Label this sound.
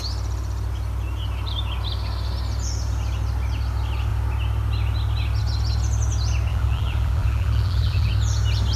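songbird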